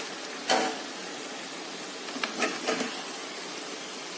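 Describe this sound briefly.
A spoon knocking and scraping in a cooking pot of karela and chicken curry as it is stirred and scooped, about six short clanks spread unevenly, over a steady sizzling hiss from the pan.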